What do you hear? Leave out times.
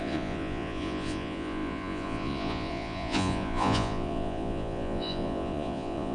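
Steady hum of a benchtop spectrophotometer.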